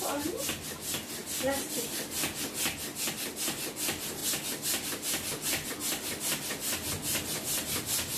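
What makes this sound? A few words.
balloon pump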